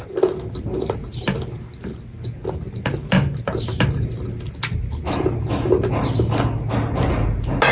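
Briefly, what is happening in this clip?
Close-miked eating sounds of chicken and rice eaten by hand: wet chewing and lip smacks as a run of sharp clicks.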